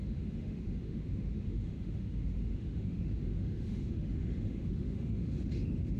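Boeing 737-800 cabin noise heard at a window seat over the wing on short final: a steady low rumble of its CFM56 jet engines and the airflow as the airliner comes down over the runway just before touchdown.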